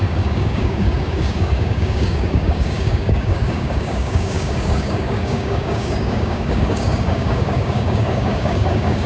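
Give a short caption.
A freight train of tank cars rolling past, a steady rumble with the wheels clattering over the rails.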